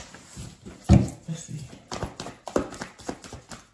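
Tarot cards being handled: a run of about a dozen irregular light slaps and clicks, the loudest about a second in.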